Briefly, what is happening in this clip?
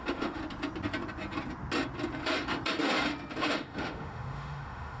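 Thin stainless steel leg rod scraping and rasping as it is slid into its mount on the side of a titanium wood stove.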